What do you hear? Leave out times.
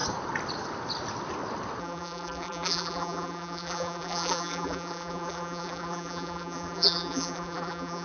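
Small birds chirping in short, scattered calls over a steady background hum of outdoor noise.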